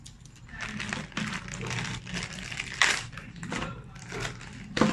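Clear plastic bags holding Beyblade parts crinkling and rustling as they are picked up and moved about, in irregular crackles with a sharper one about three seconds in and another near the end.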